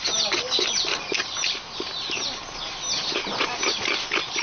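A metal blade scraping hair and grime off a wet animal hide in short repeated strokes, quickening to about four or five a second near the end, with birds chirping high, falling calls over it.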